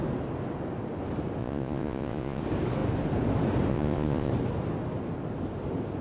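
Sea waves washing against shoreline rocks, the surge swelling about two and a half to three and a half seconds in and easing off near the end.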